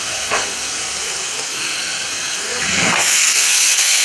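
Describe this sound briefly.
Steam locomotive hissing steadily at a standstill.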